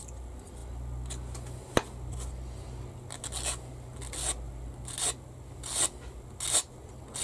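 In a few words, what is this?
hand file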